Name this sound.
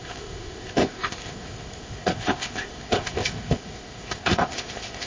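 clamp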